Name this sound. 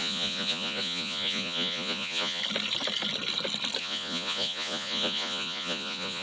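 running water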